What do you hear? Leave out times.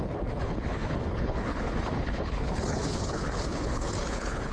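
Wind buffeting a GoPro Hero 9's microphone over the steady rumble of a Pace RC295 mountain bike's tyres rolling down a gravel singletrack.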